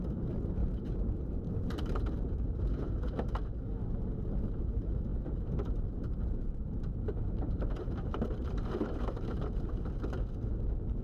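Subaru Legacy rally car at speed on a wet gravel stage, heard from inside the cabin: loud engine and road noise with a constant rattle of gravel and stones striking the underbody and wheel arches.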